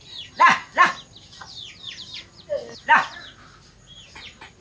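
A hen clucks loudly three times, twice in quick succession about half a second in and once again about two and a half seconds in, over a constant patter of short, high, falling peeps from chicks.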